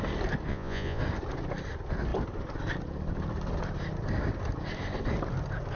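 A Suzuki Van Van 125's single-cylinder four-stroke engine running as the motorcycle climbs a rocky trail. Scattered knocks and clatter come from the tyres going over loose stones.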